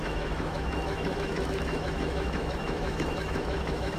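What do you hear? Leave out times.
Steady machine hum with a constant fine rattle and scattered small clicks, like machinery running without pause.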